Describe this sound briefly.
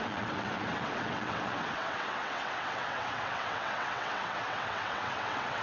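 Heavy thunderstorm rain falling hard and steadily on the roof, with water pouring over an overflowing gutter.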